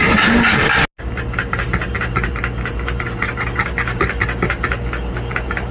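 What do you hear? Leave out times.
French bulldog panting rapidly with its mouth open, a quick, even run of short breaths.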